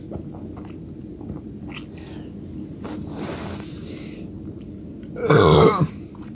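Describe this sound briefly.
A few faint clicks as sparkling water is drunk from a plastic bottle.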